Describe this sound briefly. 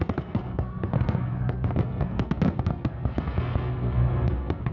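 Large aerial fireworks display.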